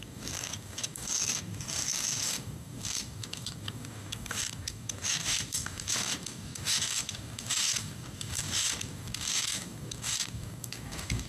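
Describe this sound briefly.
Handling noise from a small Lego rubber-band-powered car: plastic parts clicking and rattling.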